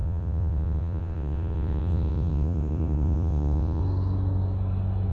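Car engine running, heard from inside the cabin as a steady low hum and rumble.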